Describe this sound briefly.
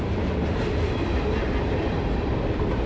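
Freight cars of a Canadian National manifest train rolling past close by: a loud, steady rumble of steel wheels on the rails, with a steady tone underneath.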